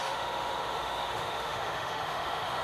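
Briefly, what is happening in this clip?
HO scale model BNSF diesel locomotives running past with a steady engine-like drone and a constant whine.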